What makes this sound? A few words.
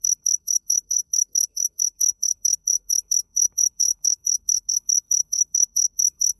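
insect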